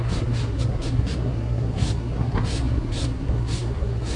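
Quick, light rubbing strokes over the finish of a wooden rifle stock, by hand with a small abrasive pad or paper: a short dry scratch with each stroke, about two strokes a second, uneven in rhythm.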